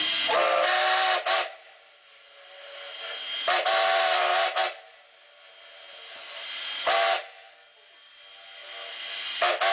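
Canadian National 89's steam whistle blowing the grade-crossing signal: two long blasts, one short and a final long one. Each blast sounds several notes at once over a hiss of steam.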